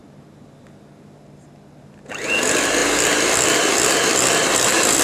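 Electric hand mixer switching on about two seconds in and running steadily, its beaters whipping semi-whipped cream into a cream-cheese mixture in a glass bowl.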